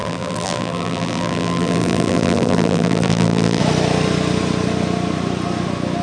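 A motor vehicle passing by, growing louder to a peak about two and a half seconds in, then slowly fading.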